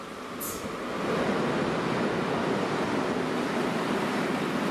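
A train passing on a nearby line: a loud, steady rushing rumble that swells about a second in.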